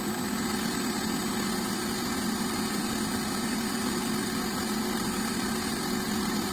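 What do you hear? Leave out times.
Ridgid wet/dry shop vacuum running steadily, its hose sucking loose debris out of the inside of an AC condenser unit.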